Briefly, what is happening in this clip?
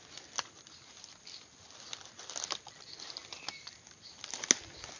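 Footsteps crunching and rustling through dry bamboo leaf litter and twigs, in irregular crackles.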